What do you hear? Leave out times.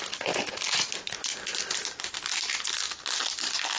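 Foil wrapper of a Donruss basketball trading-card pack being torn open and crinkled by hand.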